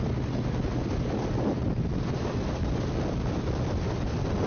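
Wind buffeting the microphone on an open tour boat running at speed, over the steady low hum of the boat's engine.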